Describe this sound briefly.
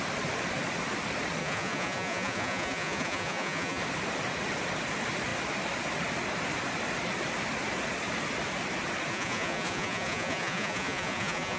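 Small rocky rainforest stream rushing and splashing over boulders: a steady, unbroken hiss of running water.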